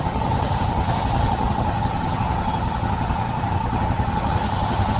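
A small engine idling steadily, with a fast, even throb and a steady hum.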